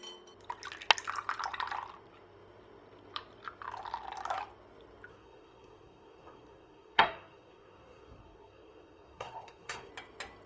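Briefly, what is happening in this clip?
Kitchen prep in a glass mixing bowl: scattered knocks and clinks of the bowl and utensils.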